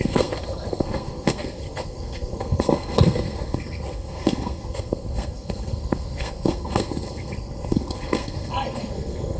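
Tennis rally: a tennis ball struck by rackets and bouncing on the court, sharp pops one to three seconds apart. The loudest is nearly three and a half seconds in, with other loud ones about half a second in and about seven seconds in, and fainter pops between.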